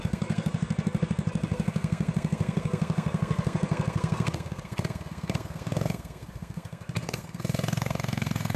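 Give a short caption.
Coleman 200 mini bike's small single-cylinder engine running through its new stainless-steel muffler: a fast, even putter at idle.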